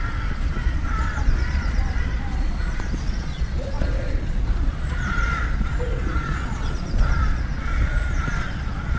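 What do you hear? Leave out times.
A flock of crow-family birds cawing over and over, many calls overlapping, with fainter high-pitched songbird chirps mixed in.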